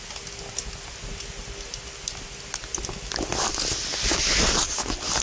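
Wood fire crackling in a stone fireplace: scattered sharp pops, then from about halfway a louder, denser run of crackles with a hiss.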